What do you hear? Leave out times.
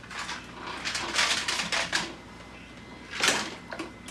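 Ice cubes and glass marbles clattering in a plastic tub of water as a hand stirs and adds ice. The clatter comes in three short spells.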